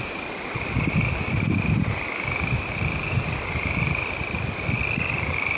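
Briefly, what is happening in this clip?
A faint, continuous high-pitched pulsing trill from calling animals, steady throughout.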